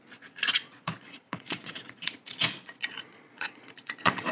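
Irregular plastic clicks and crackles as glued-in nickel-metal-hydride cells are pried out of an HP RAID controller battery pack's plastic case.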